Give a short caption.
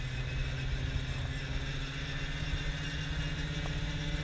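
Quad bike (ATV) engine running under way, heard from the rider's seat.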